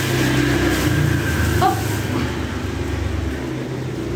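A steady low engine hum whose pitch shifts slightly now and then, with a brief high squeak about one and a half seconds in.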